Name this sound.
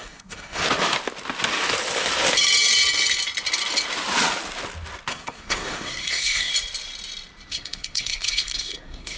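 clay pebbles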